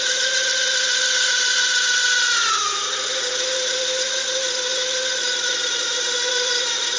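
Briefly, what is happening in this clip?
Taig lathe spindle turning while a spring parting-off tool cuts into a lubricated mild steel bar, giving a steady ringing whine from the cut.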